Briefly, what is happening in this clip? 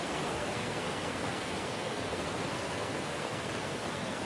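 Steady rushing of an 85 m waterfall and its stream, an even noise that slowly grows quieter and duller.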